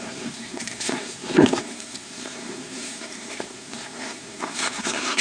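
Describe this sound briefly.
Folded origami paper handled by hand.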